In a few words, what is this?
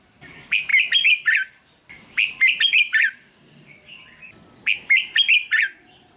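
bulbul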